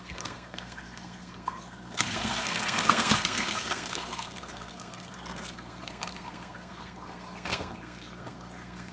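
Water poured out of a plastic fish shipping bag through a mesh hand net into a plastic bucket. It starts with a splashing pour about two seconds in, lasting a couple of seconds, then dwindles to trickling and dripping.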